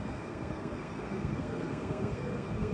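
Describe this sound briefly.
Steady rushing room noise of a restaurant dining room, the constant din of ventilation and background activity, with a faint high whine over it.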